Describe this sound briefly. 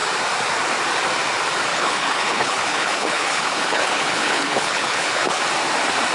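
Footsteps on a forest floor.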